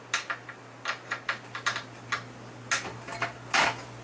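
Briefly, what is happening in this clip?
Scattered, irregular clicks and taps of screws and a screwdriver against the IMSAI 8080's sheet-metal chassis and front panel as the screws are worked to catch in captured nuts, over a faint low hum.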